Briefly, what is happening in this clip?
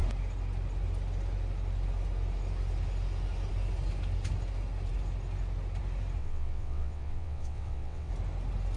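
Steady low rumble of a vehicle's engine and tyres on a paved road, heard from inside the cabin while driving.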